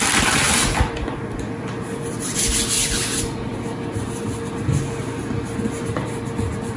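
Two bursts of rustling, rubbing noise from hands working on a kitchen counter: a louder one lasting about a second near the start, and a weaker one about two and a half seconds in. A faint steady hum runs underneath.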